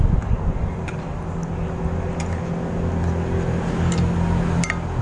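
A utensil stirring a wet fish-and-vegetable batter in a glass bowl, ticking lightly against the glass about seven times at an uneven pace.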